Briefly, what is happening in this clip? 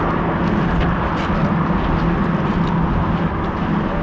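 A motor vehicle's engine droning past with a low hum over a steady rushing noise.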